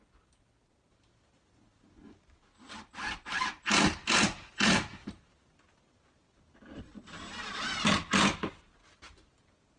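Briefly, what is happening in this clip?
A power drill-driver driving screws through a plywood cabinet into the van's plywood-lined wall.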